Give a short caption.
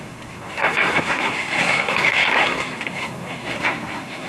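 Handling noise.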